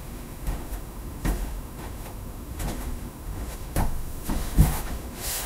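Irregular soft thumps and scuffs of sneakers stepping on a foam gym mat, then a person sitting down onto the mat near the end, with a brief rustle as he gets down.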